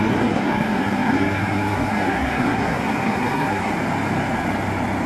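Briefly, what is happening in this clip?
Volvo DD90C double-drum road roller's diesel engine running loudly and steadily as the machine drives.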